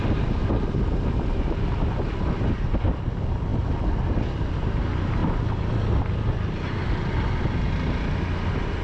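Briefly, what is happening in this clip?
Motorcycle being ridden: its engine runs under heavy wind rush on the microphone, the engine pitch shifting a little now and then.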